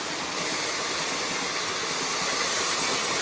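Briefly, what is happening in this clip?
Indian Railways express coaches rolling past at speed.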